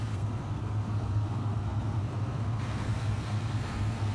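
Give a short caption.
Cummins M11 six-cylinder turbo diesel of a dump truck running steadily with a deep drone while the dump bed's hydraulic hoist is worked.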